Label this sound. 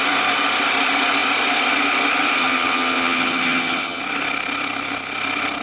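milling machine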